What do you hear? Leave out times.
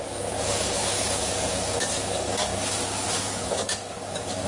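Pork and bell peppers sizzling in a wok over a gas burner, with several sharp clanks of a metal spatula scraping and striking the wok.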